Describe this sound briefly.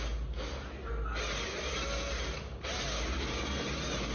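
Cordless drill-driver running in short runs, driving screws during office-chair assembly: three runs, the last one the longest.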